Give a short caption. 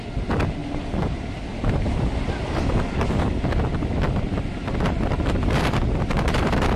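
Suburban electric local train running at speed, heard at an open carriage window: a steady rumble of wheels on the rails with wind buffeting the microphone.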